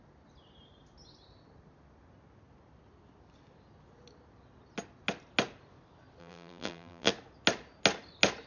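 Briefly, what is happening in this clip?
A light child's hammer driving a nail into the wooden pieces of a bird box.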